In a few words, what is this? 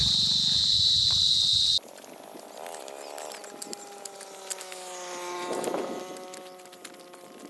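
insects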